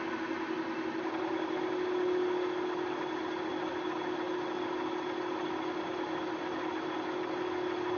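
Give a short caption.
Milling machine spindle running with a constant motor tone while a 5 mm tapping drill is hand-fed through clamped metal parts, cutting chips. Small swells in the noise come and go as the drill bites.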